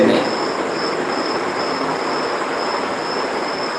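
A cricket trilling steadily in the background, a faint, thin, high-pitched chirping.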